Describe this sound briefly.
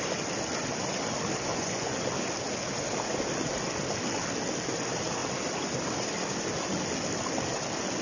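Small rocky river rushing over boulders in a short cascade: a steady splash and rush of running water.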